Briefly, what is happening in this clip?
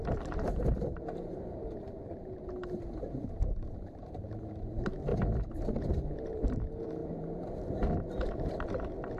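Off-road 4x4 driving over a rutted, snowy dirt track: engine and drivetrain running with a whine that wavers up and down in pitch, and scattered knocks and rattles as the suspension takes the bumps.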